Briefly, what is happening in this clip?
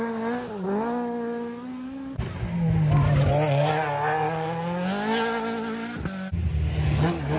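Ford Escort Mk2 rally cars taken hard through a tight junction one after another. Each engine note drops on braking and climbs again as the car powers out, with tyres squealing as the cars slide. The sound breaks off sharply several times where one car's pass gives way to the next.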